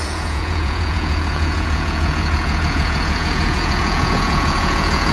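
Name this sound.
loader engine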